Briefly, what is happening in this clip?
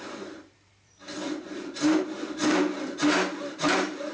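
Hishiki Japanese rip saw cutting dovetail pins in an oak board.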